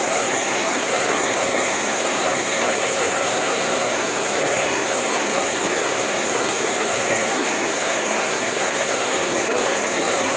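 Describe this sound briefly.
Steady rain falling, an even hiss that holds the same level throughout with no thunder or breaks.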